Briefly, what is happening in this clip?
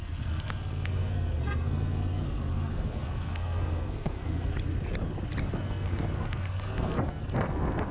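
Motorcycle engine running steadily, with wind and road noise rushing over it and scattered sharp ticks.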